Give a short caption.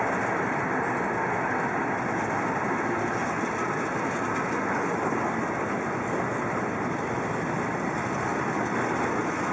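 Freight train of Uacns powder silo wagons rolling past close by, a steady, loud noise of wagon wheels running on the rails.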